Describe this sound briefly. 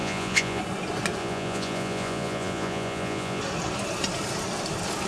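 Hot oil and an egg sizzling in a carbon-steel wok over a gas burner, with a metal ladle knocking against the wok a few times.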